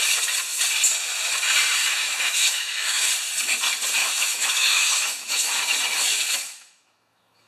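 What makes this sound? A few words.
compressed air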